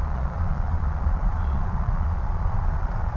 Moorlinse, Berlin Buch - near the pond, ambience
09:19 Moorlinse, Berlin Buch